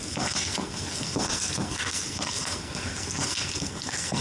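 Gloved hand squeezing and mixing chopped raw chicken with a soy sauce marinade in a glass bowl: faint, repeated wet squelches, about two or three a second.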